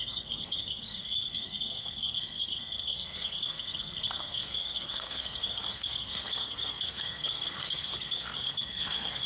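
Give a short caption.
Night chorus of crickets and frogs: a steady, continuous high pulsing trill throughout.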